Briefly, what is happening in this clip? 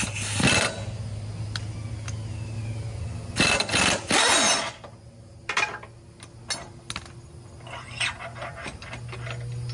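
Impact wrench hammering in short bursts, loosening a mower blade bolt.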